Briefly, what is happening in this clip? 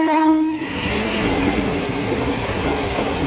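Indian Railways express hauled by a WAP-7 electric locomotive passing through the station at speed.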